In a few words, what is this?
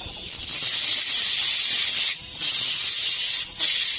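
cut-off disc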